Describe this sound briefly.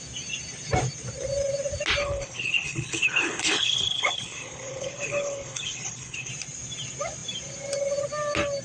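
Mourning doves cooing.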